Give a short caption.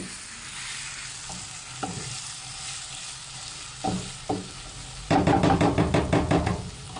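Wooden spatula stirring a sizzling mixture of ground meat, onion and tomato in a frying pan: a steady sizzle with scattered scrapes and taps of the spatula against the pan.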